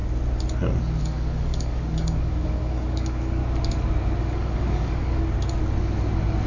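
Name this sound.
rumble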